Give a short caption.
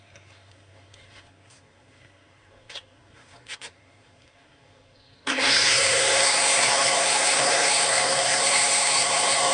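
Corded electric string trimmer with a 3D-printed blade attachment, spinning freely in the air.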